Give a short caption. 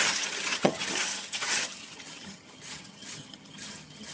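Plastic delivery mailer bag being crumpled up by hand.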